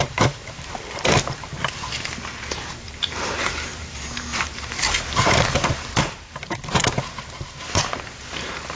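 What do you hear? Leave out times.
Electric drill slowly turning a left-hand drill bit in reverse in a broken bolt that is backing out of a snowblower axle: scattered sharp clicks and knocks as the bit grabs, with the drill motor running faintly in short spurts.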